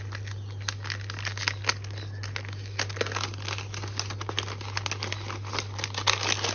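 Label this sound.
paper bag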